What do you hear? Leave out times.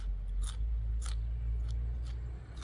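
Close-up chewing and crunching of papaya salad and fresh herbs, with sharp crunchy clicks scattered through.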